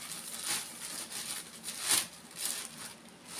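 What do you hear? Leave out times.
Plastic bags rustling and crinkling in irregular bursts as they are handled and pulled out of a cardboard box.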